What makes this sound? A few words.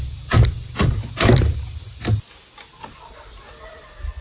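bamboo poles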